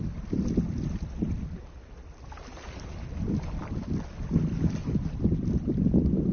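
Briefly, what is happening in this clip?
Small sea waves washing over a rocky shore.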